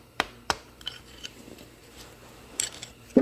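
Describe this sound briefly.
A screwdriver and a flat metal tool scraping, prying and tapping at a grime-caked spring and bolts on the engine block: runs of sharp metal clicks.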